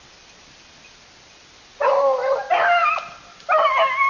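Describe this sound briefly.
Beagles baying on a cottontail rabbit's trail.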